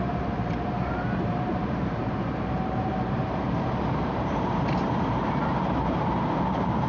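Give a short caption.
Cabin running noise of a JR West 700 Series 7000 (Railstar) shinkansen at speed, heard inside the passenger car: a steady rumble and hiss with faint ticks.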